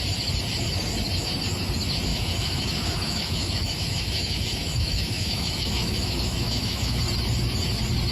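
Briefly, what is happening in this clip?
Crickets and other night insects chirping steadily.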